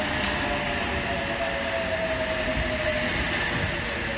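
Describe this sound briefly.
NSW TrainLink H-set (OSCAR) electric multiple unit pulling into a platform and slowing.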